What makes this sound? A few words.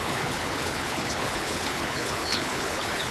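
rain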